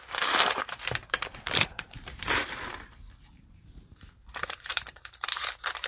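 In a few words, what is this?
pack wrapper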